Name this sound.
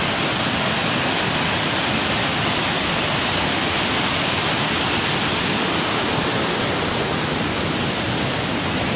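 waterfall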